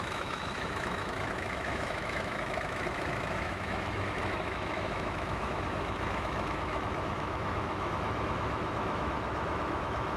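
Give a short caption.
Class 37 diesel locomotive's English Electric V12 engine running under power as it pulls away, a steady loud drone with a thin whistle held above it. The level stays even throughout.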